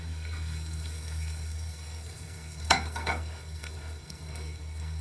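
Snap peas stir-frying in butter in a frying pan, sizzling softly over a steady low hum. About three seconds in, there is a sharp clack followed by a couple of lighter knocks.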